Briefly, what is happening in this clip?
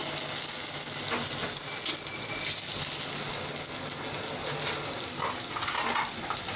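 A lump of fat melting and sizzling in a hot nonstick frying pan.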